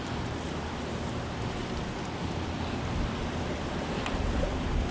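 Steady rush of turbulent river water below a dam, with wind buffeting the microphone. Two faint clicks come near the end.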